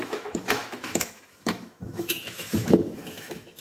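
Irregular clicks, knocks and clatter of small tools and parts being handled and set down on a plywood workbench board, the loudest knock a little under three seconds in.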